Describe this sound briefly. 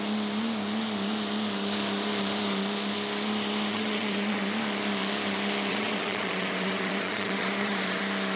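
Turbo-diesel pulling pickup under full throttle, dragging a weight-transfer sled.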